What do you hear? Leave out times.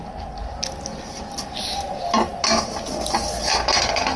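Chopsticks clicking and scraping on a metal plate.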